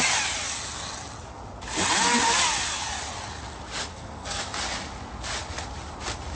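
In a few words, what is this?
chainsaw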